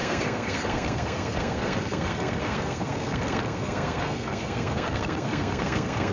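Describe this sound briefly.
A passenger train runs at speed, heard from an open window: a loud, steady rush of wind and running noise with scattered faint clicks from the wheels.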